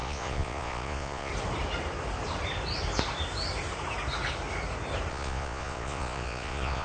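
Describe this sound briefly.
A flock of young broiler chickens, about 24 days old, giving scattered short, high peeps over a steady low rumble.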